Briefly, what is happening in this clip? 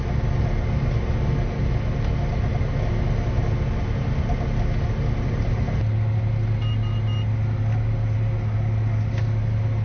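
John Deere 9300 four-wheel-drive tractor's diesel engine running steadily under load, heard from inside the cab, while pulling a 2700 mulch ripper about 12 inches deep.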